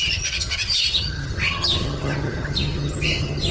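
Birds chirping intermittently: scattered short, high calls.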